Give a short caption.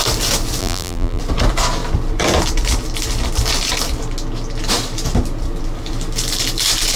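Trading cards and foil card packs handled on a tabletop: irregular taps, slides and rustles.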